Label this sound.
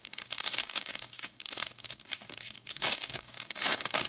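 card pack wrapper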